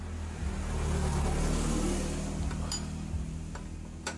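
A motor vehicle passing by, its engine and road noise swelling to a peak about halfway through and then fading. Two sharp clicks about three and four seconds in.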